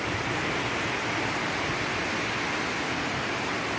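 Steady rush of fast-flowing storm floodwater running down a street, with heavy rain.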